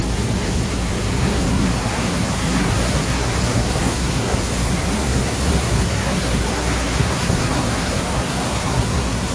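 Rushing water of a rocky mountain stream and waterfall: a steady, even noise with no let-up.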